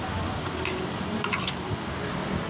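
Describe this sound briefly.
Cutlery clicking against a plate while eating: a handful of light, sharp clicks, several in quick pairs, over a steady background hum.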